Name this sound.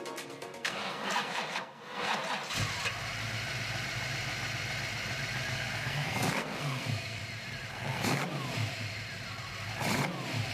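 car engine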